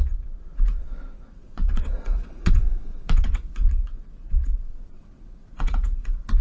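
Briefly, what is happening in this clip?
Typing on a computer keyboard: irregular runs of keystrokes with short pauses between them, as numbers are entered into a spreadsheet.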